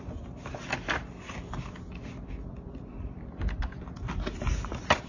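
Pages of a paperback book being turned and handled: faint paper rustles with scattered soft clicks and taps.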